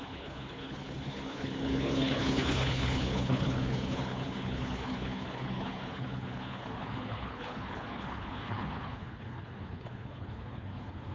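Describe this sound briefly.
Street traffic: a steady rumble of road vehicles.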